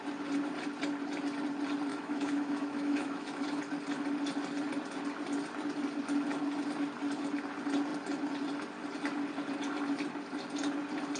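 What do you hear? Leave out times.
Running water with a steady low hum, flecked with fine ticks throughout.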